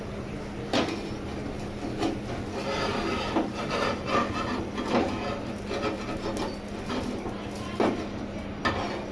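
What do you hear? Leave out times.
Steel spatula scraping and tapping against a black iron dosa griddle as the dosa is loosened from the pan.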